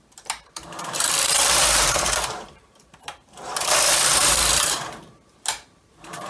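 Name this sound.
knitting machine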